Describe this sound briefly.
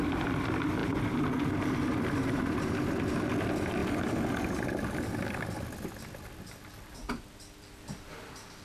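Model railway train running along the track: a steady rumble of motor and wheels with frequent light clicks.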